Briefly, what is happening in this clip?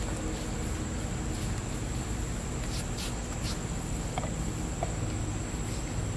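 Crickets trilling steadily at a high, even pitch.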